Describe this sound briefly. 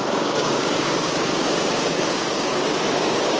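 Steady outdoor background rush with no clear pitch.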